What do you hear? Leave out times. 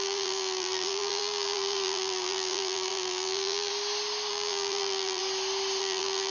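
Dremel rotary tool running at high speed with a steady whine that wavers slightly under load, its abrasive buffing wheel scrubbing rust off steel pliers.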